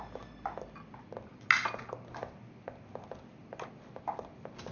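Drinking glasses clinking on a serving tray as it is carried and set down on a table, with a sharper clink a little under two seconds in, amid light footsteps. A single thump comes near the end.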